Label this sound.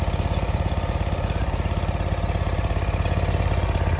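stump grinder engine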